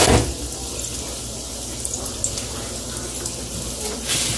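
Biscuit-dough-wrapped Oreos deep frying in oil: a steady sizzle with small crackles from the bubbling oil. A single sharp thump comes about half a second in.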